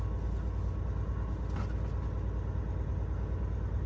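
Semi truck's diesel engine running steadily as the truck rolls slowly, heard from inside the cab, with a brief noisy sound about two seconds in.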